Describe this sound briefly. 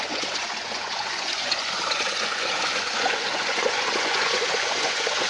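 Shallow stream water running steadily over and through a mesh fishing net, with scattered small splashes and crackles as a hand works through wet debris in the net.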